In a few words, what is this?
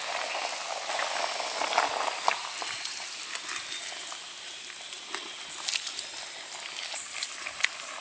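pouring water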